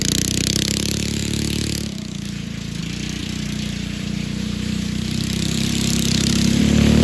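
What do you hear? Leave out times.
Go-kart with a Predator 212-type single-cylinder four-stroke engine and 30 series torque converter running as it drives away and back.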